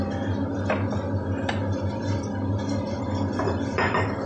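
A ceramic cup and saucer clinking as they are handled: a couple of light taps, then a sharper, louder clink just after three and a half seconds in. A steady low hum runs underneath.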